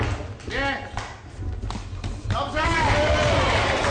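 Arena crowd at a cage fight: voices shouting over a steady crowd din, which drops away in the middle and swells again near the end. There are a couple of sharp knocks in the quieter stretch.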